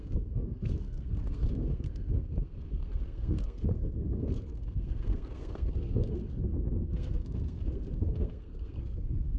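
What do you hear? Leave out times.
Mountain bike riding fast down a rough gravel trail: wind buffeting the microphone, tyres crunching over loose stones, and frequent sharp clatters and knocks from the bike over bumps.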